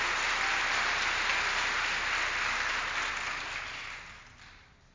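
Audience applause, fading away about four seconds in.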